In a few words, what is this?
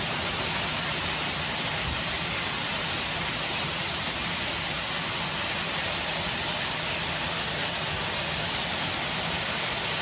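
thunderstorm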